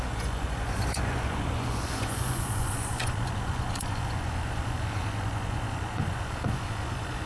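A steady low rumble with a handful of sharp clicks and taps scattered through it, from a spinning rod and reel being handled.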